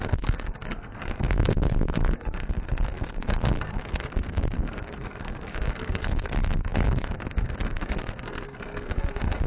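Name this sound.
vehicle motor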